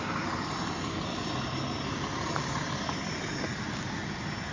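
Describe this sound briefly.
Steady rumble of vehicle engines and street traffic, with no siren.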